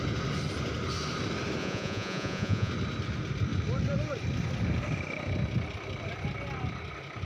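Diesel engine of a heavily loaded Ashok Leyland 12-wheel truck running steadily at a standstill.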